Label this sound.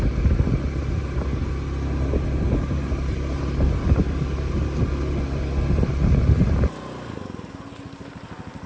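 scooter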